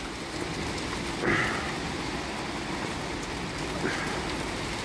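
Steady rain during a night storm, an even hiss, with one short louder sound about one and a half seconds in.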